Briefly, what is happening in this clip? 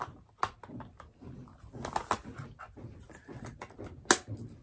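Small plastic items being handled close up: a scatter of clicks and light knocks.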